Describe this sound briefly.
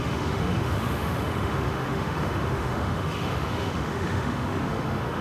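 Steady background hum and hiss, even throughout, with no distinct events.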